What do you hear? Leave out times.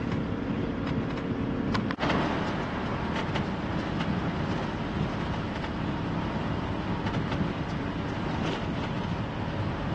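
Steady engine and road noise of a moving vehicle.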